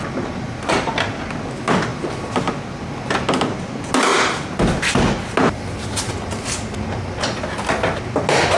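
An interior door panel being fitted to a BMW E36 door: irregular sharp clicks and knocks as the panel is handled and pressed on and its plastic clips push into the door. The loudest cluster of knocks comes a little past three and a half seconds in.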